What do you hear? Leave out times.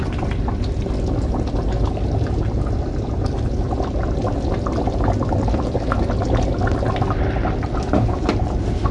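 A pot of curry chicken sauce simmering.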